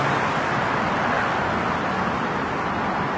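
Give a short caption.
Steady car road and traffic noise.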